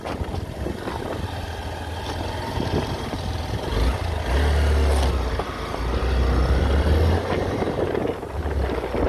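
Motorcycle engine heard from the rider's seat while riding, its low drone swelling and easing as the throttle opens and closes, over a steady haze of road noise.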